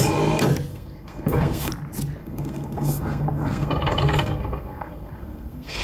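Scattered knocks and clacks of handling as a glass optical module sphere is moved between a lifting trolley and a metal storage shelf, with a low steady hum through the middle and a soft rustle near the end.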